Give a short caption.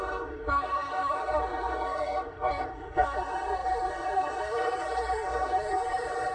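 Diesel freight locomotive's multi-tone horn sounding the grade-crossing signal, long, long, short, long.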